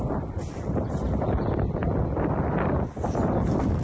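Wind buffeting the microphone: an uneven rumbling rush that gusts up and down.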